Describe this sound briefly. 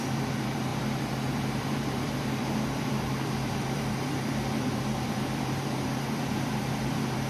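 Haas VF-2 CNC vertical mill running a program: a steady machine hum.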